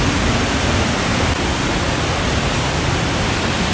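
Steady, even rushing of a mountain stream and waterfall pouring over rocks, loud enough that a voice is barely heard above it.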